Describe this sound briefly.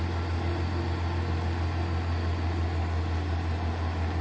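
Hino truck's diesel engine labouring up a steep hairpin climb at low, steady revs, straining, near to running out of power on the grade.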